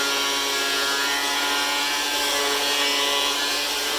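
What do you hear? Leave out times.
DeWalt benchtop thickness planer running with a steady whine.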